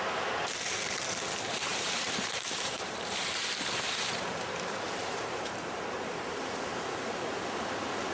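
A person moving through dry forest undergrowth: leaf litter and twigs crunch and rustle for about three and a half seconds, starting about half a second in, with a few sharp cracks. A steady background hiss follows.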